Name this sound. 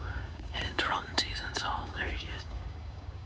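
whisper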